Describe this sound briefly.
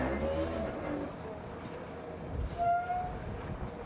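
Heavy-truck traffic in a long queue of lorries.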